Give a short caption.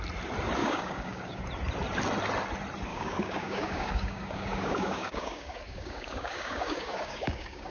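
Lake water splashing and lapping as a small dog paddles through the shallows, with wind rumbling on the microphone.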